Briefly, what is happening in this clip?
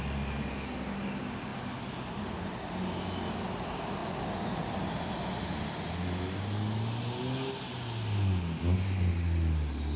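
Road traffic passing close by.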